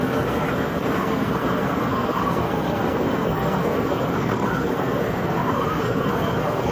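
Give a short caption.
Police car siren wailing.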